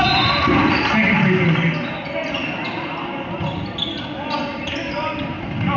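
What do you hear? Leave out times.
Gymnasium basketball game sound.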